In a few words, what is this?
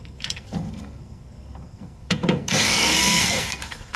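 cordless drill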